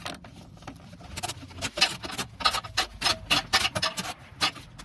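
Hand ratchet clicking as it drives a T25 Torx bit back and forth, backing out a bolt. The clicks come as a quick, uneven run, busiest after the first second or so.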